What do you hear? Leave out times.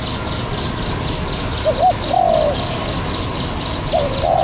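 A dove cooing.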